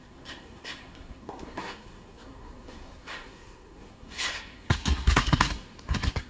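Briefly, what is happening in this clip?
Handling noise of a camera being unmounted and carried: scattered knocks and bumps.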